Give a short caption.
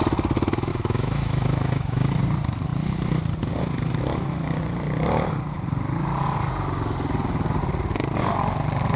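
2007 KTM 450 EXC single-cylinder four-stroke enduro engine running under load, its revs rising and falling with the throttle, with a few brief knocks over rough ground.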